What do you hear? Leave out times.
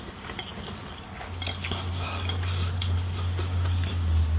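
People eating spicy instant noodles.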